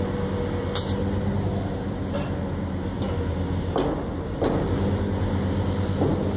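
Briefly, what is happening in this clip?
Long-reach demolition excavator working on a steel-framed building: its diesel engine drones steadily under load, with a few sharp bangs as the structure is broken apart.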